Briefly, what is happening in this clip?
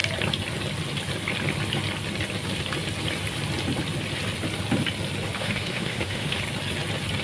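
Corn fritters deep-frying in a wok of hot oil: a steady sizzle with fine crackling, broken by a few light clicks of a spatula turning them.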